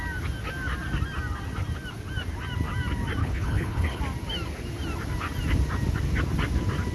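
Two puppies, a boxer and an English Springer Spaniel, wrestling in play and giving many short, nasal whines and squeals, with a few sharper yips near the middle.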